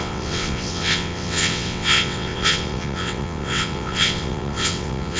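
A carrot being twisted through a hand-held stainless steel spiral slicer, the blade shaving off spiral strips in a steady series of short cutting strokes, about two a second.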